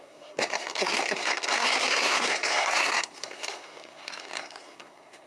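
Shoebox tissue paper crinkling and rustling as a pair of sneakers is handled in it. The crinkling starts about half a second in and lasts nearly three seconds, then gives way to a few light rustles and taps.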